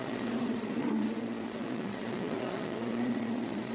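Steady, loud background din of a busy café interior: a continuous rumbling noise with indistinct voices blurred into it.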